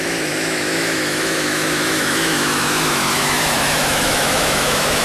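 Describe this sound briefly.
Super stock diesel pulling truck making a pull: the turbocharged diesel engine starts at low revs with a pulsing note.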